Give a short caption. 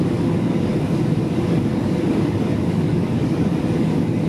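Steady cabin noise inside a Boeing 737-800 in flight: the low rush of airflow and its CFM56 engines, with a faint steady hum above it.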